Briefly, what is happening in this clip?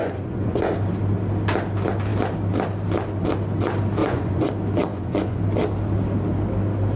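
Kitchen knife chopping an onion on a plastic cutting board.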